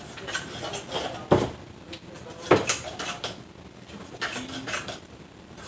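A spoon scraping and clacking against a mixing bowl as thick muffin batter is stirred, with two louder knocks about a second apart near the middle.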